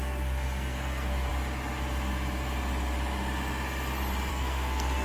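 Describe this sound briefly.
Amphibious excavator's diesel engine running steadily with a deep, even hum as the machine works its pontoon tracks off the bank and into the water.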